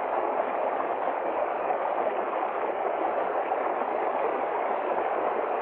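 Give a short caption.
Small rocky stream rushing and splashing over stones in a small cascade, a steady, even flow of water.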